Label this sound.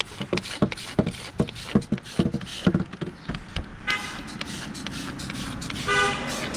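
spray bottle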